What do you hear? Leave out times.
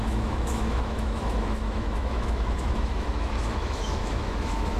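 The Ghan passenger train rolling slowly past.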